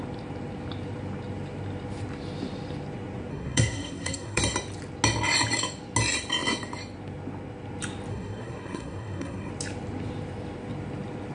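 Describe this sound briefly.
Metal spoon and fork clinking and scraping on ceramic plates, in scattered clicks and short clusters, over a steady low hum.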